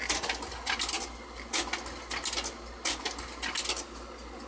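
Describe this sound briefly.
Kodak Carousel 4400 slide projector changing slides on command from a wireless remote.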